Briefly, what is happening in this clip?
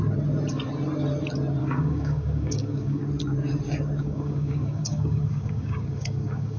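Close-up mouth sounds of a person chewing, with many small wet clicks and smacks, and soft squishing as fried mackerel is pulled apart by hand. A steady low hum runs underneath.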